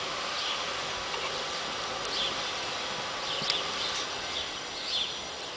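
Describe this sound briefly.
Small birds chirping repeatedly in short clusters over steady outdoor background noise.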